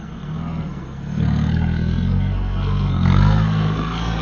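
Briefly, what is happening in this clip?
Mitsubishi Pajero 4WD engine climbing a rocky ledge, swelling in several throttle bursts with clatter and crunching of the tyres on rock and gravel.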